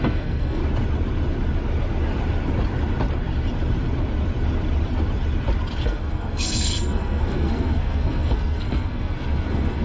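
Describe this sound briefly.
Class 205 'Thumper' diesel-electric multiple unit running along the line, its four-cylinder English Electric diesel giving a steady, deep pulsing thump, with wheels clicking over the track.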